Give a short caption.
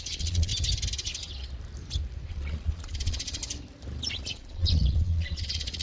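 A large flock of Eurasian tree sparrows chirping as they feed on the ground, in runs of quick short chirps that come and go, with low fluttering bursts of wingbeats as birds take off and land.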